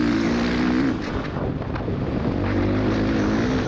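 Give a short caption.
Motocross dirt bike engine heard from an on-board camera, revving up and falling back over and over as the rider accelerates, shifts and backs off around the track.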